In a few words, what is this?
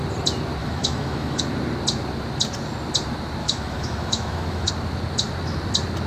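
animal call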